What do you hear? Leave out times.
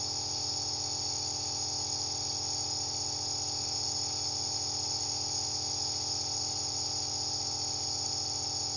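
Compressor nebulizer running, a steady hum with a high hiss that does not change, as it turns liquid medication into a mist through a face mask.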